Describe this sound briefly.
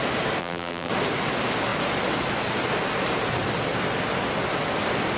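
Steady, even din of a fish-processing line's machinery and running water.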